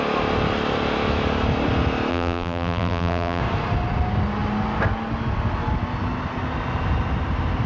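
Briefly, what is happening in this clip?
Crane engine running steadily while it holds and lowers a heavy load.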